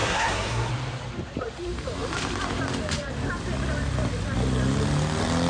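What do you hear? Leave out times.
Classic cars accelerating hard away from a start line one after another, each engine revving up with a steeply climbing pitch as it pulls away.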